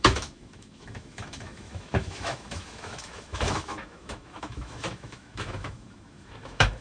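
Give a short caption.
Irregular knocks and bumps of someone moving through a small yacht cabin.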